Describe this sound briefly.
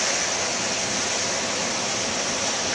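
Ocean surf breaking and washing ashore, a loud, steady rush of water, with indistinct distant voices now and then.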